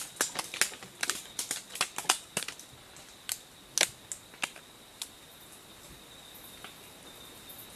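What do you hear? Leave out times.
Short-eared brushtail possum giving its knocking, staccato coughs.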